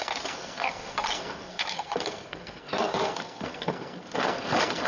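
Hardcourt bike polo play: an irregular string of sharp clacks and knocks from mallets hitting the ball, one another and the asphalt, over a noisy background.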